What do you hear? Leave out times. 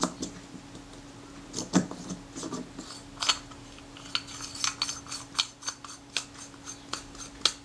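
Small metal lens parts being handled and fitted together: many light, irregular clicks and taps of metal rings and barrel against each other.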